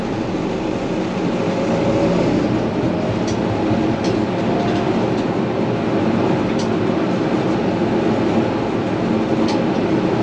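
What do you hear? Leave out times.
Electric tram running on its rails, heard from inside at the front of the car: a steady rumble of wheels on track under the hum of the electric drive, with a few sharp clicks.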